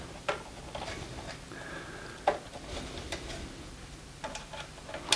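Hand screwdriver backing out small screws from a plotter's plastic service-station assembly. A few faint, sparse clicks come about two seconds apart, with a soft short squeak twice as the screws turn.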